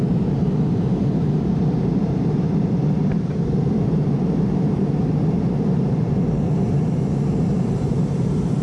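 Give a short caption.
Steady cabin noise of a McDonnell Douglas MD-88 in flight, heard from a seat over the wing: a deep airflow and engine rumble with a steady hum from its rear-mounted Pratt & Whitney JT8D turbofans.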